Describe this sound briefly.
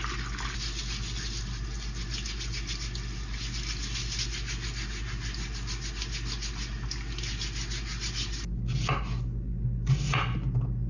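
Kitchen tap running into a plastic colander as vegetables are rinsed.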